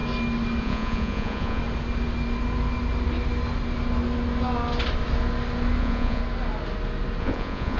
cologne, mülheim, berliner str, am marktplatz
morgens am durchgang vom marktplatz zu angrenzender starssenbahnlinie, das singen einer kreissage überliegt in intervallen dem allgemeinen treiben.
soundmap nrw: social ambiences/ listen to the people - in & outdoor nearfield recordings
31 December 2008, 22:27